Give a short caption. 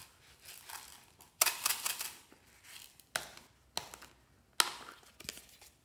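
Hands handling a plastic compact case and emptying its small plastic decorations into a glass dish: a series of sharp crackling, rustling bursts and clicks.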